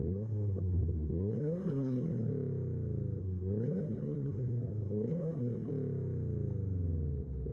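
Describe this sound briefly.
Modified Subaru Legacy exhausts, one car after another. First, a 2008 Legacy Spec B's turbocharged flat-four with a turbo-back exhaust accelerates hard, its pitch climbing through each gear and dropping at the shifts. After a short break, a 2005 Legacy GT with an FMS cat-back exhaust is revved while standing.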